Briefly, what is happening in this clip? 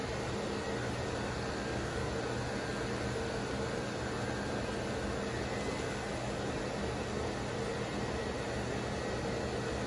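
Electric dog clippers fitted with a vacuum hose, the clipper motor and vacuum suction running with a steady whir as the blade shaves a chow chow's thick coat.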